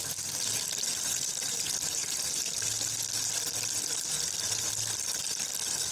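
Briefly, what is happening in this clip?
Small garden waterfall.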